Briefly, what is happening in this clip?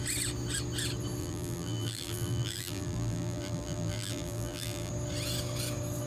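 Axial SCX24 RC crawler's small electric motor and gearbox whining steadily, with scattered sharp ticks and clicks as it crawls over rock and bark.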